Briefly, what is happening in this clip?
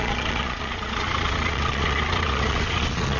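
Tractor engine running steadily while pulling a three-point mounted plough through the soil.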